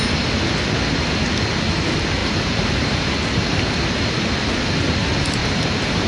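Steady, even rushing hiss that never breaks, with a faint thin high tone running through it.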